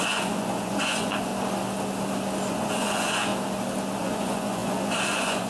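Airbrush spraying paint through a stencil in several short hissing bursts, the longest about half a second, over a steady low hum.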